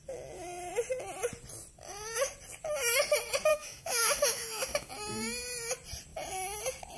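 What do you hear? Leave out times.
A young boy crying in a string of wavering wails with short breaks between them.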